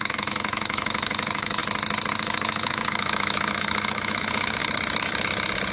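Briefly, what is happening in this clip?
Small model Stirling engine with glass cylinders, started by a flick of its flywheel, running with a rapid, even mechanical clicking. The clicking grows faster and louder as the engine comes up to speed.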